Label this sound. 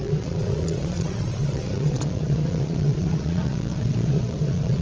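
engine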